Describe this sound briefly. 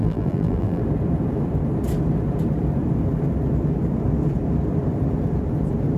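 Airbus A320 cabin noise heard from a passenger seat: the steady roar of the engines and airflow, with a low hum.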